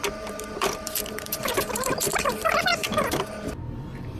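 Metal tools clinking and rattling as a breaker bar and 18 mm socket are handled and fitted onto an engine-mount brace bolt: a run of sharp metallic clicks that stops about three and a half seconds in.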